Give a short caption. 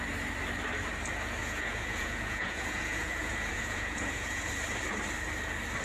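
Hydraulic crawler excavators working a pile of broken stone: diesel engines running steadily under load with a steady high whine, and occasional knocks of stone and bucket.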